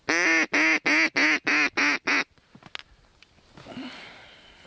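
Duck call blown in a string of seven loud, evenly spaced quacks lasting about two seconds, a hen-style call used to draw flying ducks toward the decoys.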